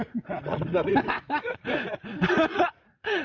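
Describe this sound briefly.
People talking and laughing, with quick runs of chuckling.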